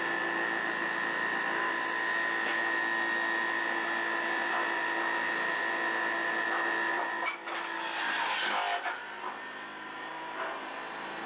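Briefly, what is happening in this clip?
Electric juicer motor running with a steady whine while juicing vegetables.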